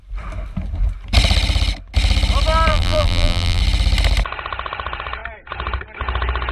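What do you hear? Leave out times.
Airsoft electric rifles (AEGs) firing full-auto bursts.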